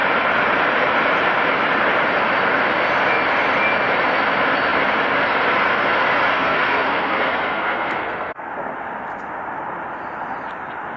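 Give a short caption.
High-speed electric multiple-unit train passing on an elevated viaduct.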